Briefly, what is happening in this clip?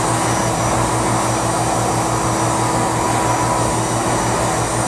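A drum-type wet/dry vacuum cleaner running steadily: one continuous, unchanging motor-and-airflow noise.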